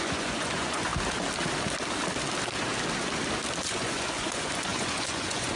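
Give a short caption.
Debris-laden front of a flash flood: a mass of branches and sticks pushed down a dry wash, crackling with many sharp clicks over a steady hiss as the wood grinds and snaps.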